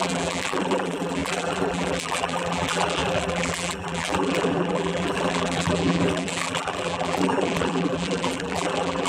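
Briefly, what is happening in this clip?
Irregular sharp bangs from a street clash between riot police and protesters.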